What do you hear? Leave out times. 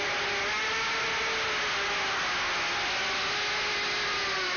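Quadcopter's electric motors and propellers whining loudly, heard from the camera on board.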